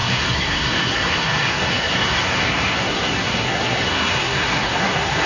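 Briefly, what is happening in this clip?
Boeing 727's rear-mounted Pratt & Whitney JT8D turbofans running as the jet taxis and turns at the runway end.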